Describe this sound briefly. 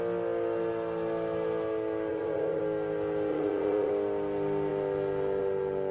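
Sentry 40V2T dual-tone outdoor warning siren winding down, its two-note chord sliding slowly and steadily lower in pitch as the rotors coast after shutting off.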